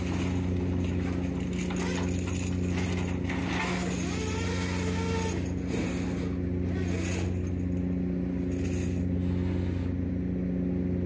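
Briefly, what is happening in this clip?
Purse seine fishing vessel's engine running with a steady, even drone. Brief bursts of noise rise over it now and then.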